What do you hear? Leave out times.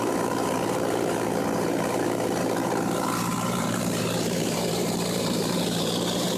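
Steady drone of a Cessna 182T's six-cylinder Lycoming engine and propeller in flight, heard from inside the cabin.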